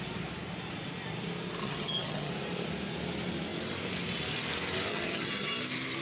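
Steady traffic noise, with a vehicle's engine rising in pitch about five seconds in as it speeds up.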